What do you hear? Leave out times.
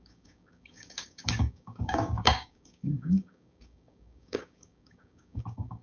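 Someone chewing crispy fried pork skin, crunching in short clusters of sharp crackles with quiet pauses between.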